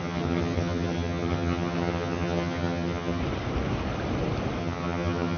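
A steady rush of ocean surf breaking and washing against a sea-rock ledge, with wind buffeting the microphone.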